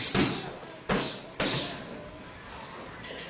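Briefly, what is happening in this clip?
Boxing punches landing on a double-end bag and on padwork mitts.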